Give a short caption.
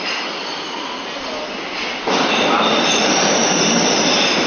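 Tokyo Metro Ginza Line train pulling into an underground station.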